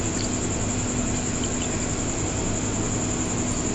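A steady low hum with a faint constant tone, with a single short knock at the very end.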